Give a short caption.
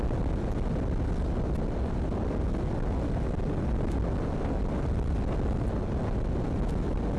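Wind noise buffeting the microphone of a helmet camera on a motorcycle riding at speed, with the bike's running sound underneath.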